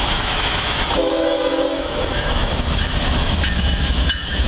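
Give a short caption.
Norfolk Southern intermodal freight train approaching and passing close by: its diesel locomotives run with a steady rumble and a steady tone.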